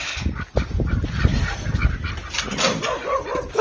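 A dog barking a few short times in the second half, alert barks at someone passing, with wind rumbling on the microphone.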